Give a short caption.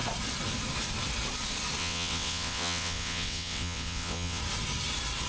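BR Standard Class 5MT 4-6-0 steam locomotive No. 73096 standing and letting off steam with a loud, steady hiss.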